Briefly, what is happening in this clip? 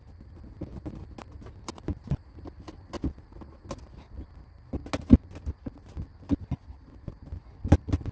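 Utility knife blade scoring and cutting through a thin laminated wood wall panel.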